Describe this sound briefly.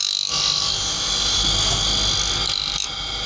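A uPVC fabrication machine's spindle cutter machining a white uPVC profile.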